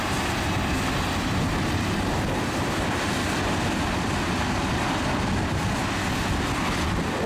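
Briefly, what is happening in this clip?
Heavy tracked construction machinery at work: diesel engines running with steel tracks grinding along, a steady, loud mechanical din.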